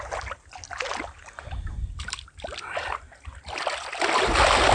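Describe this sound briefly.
Water splashing and sloshing, with irregular knocks and handling noises.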